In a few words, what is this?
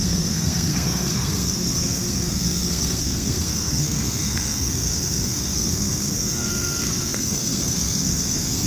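vehicle engine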